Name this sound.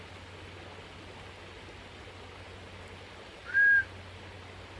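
whistle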